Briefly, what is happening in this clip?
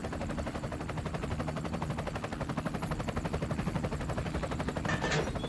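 Toy plastic helicopter running, its spinning rotor and motor mechanism making a fast, steady rattle of rapid clicks.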